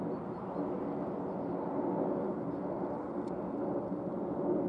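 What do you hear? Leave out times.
Jet noise from an Airbus A321neo's two Pratt & Whitney PW1100G geared turbofans at climb power: a steady low rumble as the airliner climbs away overhead.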